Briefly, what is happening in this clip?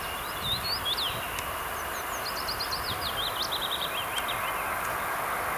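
Small songbirds singing.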